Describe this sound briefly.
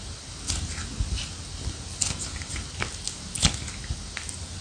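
Pink plasticine being kneaded and squeezed by hand with lotion worked into it: faint sticky squishing with many scattered soft crackles and clicks.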